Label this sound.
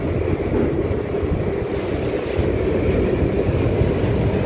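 background noise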